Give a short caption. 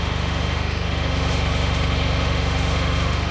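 DW12-1 mini excavator's small engine running steadily while the machine digs and swings its boom, with slight swells in loudness as the hydraulics take load.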